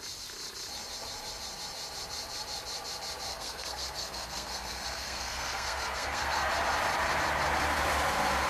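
Steady, high-pitched, fast-pulsing chirring of insects. Over the second half a broader rushing noise with a low hum swells up and is loudest near the end.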